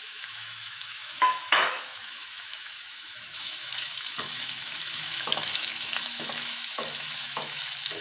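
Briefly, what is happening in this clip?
Food sizzling in ghee in a pan on the stove with a steady hiss, stirred, with about a dozen short scrapes and knocks against the pan.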